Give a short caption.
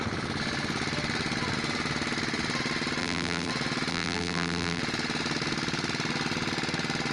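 Long-tail outboard motor of a small river boat running steadily under way, loud and unchanging in pitch.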